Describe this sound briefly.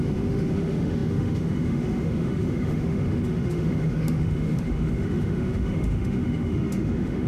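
Airliner cabin noise while taxiing: the jet engines run at taxi power as a steady low rumble, with faint steady whining tones above it.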